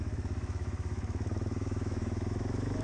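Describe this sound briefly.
Enduro motorcycle engine running at a low, steady idle with an even, rapid firing pulse.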